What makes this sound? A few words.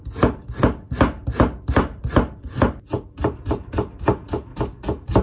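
knife chopping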